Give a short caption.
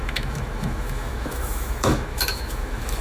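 Scattered light clicks and knocks of small objects being handled.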